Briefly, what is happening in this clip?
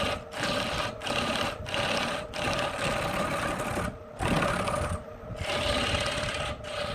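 A turning gouge cutting into a spinning wooden log blank on an electric wood lathe, sending off shavings in a scraping rush.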